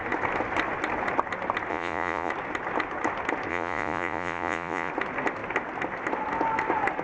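Audience applauding steadily, many claps blending into a continuous sound.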